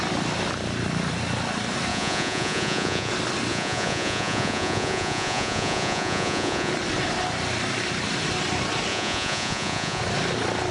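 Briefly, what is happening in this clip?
Boeing-Sikorsky RAH-66 Comanche helicopter hovering low: a steady, loud rotor wash and turbine noise with a faint constant hum running through it.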